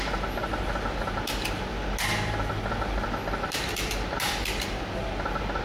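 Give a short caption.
Video slot machine being played through repeated spins.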